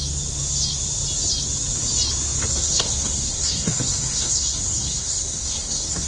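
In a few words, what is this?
animal chirping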